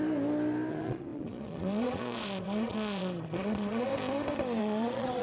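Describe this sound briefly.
Audi Quattro rally cars' turbocharged inline five-cylinder engines driven hard, revving up through the gears and dropping back on the lift, in several short passes one after another.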